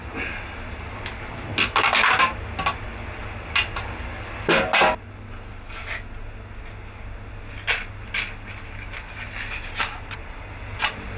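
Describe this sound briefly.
Scattered knocks, clicks and rustles of a person moving about a small room and handling objects.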